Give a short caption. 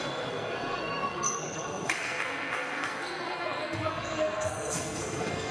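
A basketball bouncing on a hardwood court in a large, echoing sports hall, under indistinct shouts and chatter from players and a small crowd.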